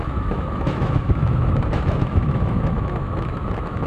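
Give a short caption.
Fireworks display.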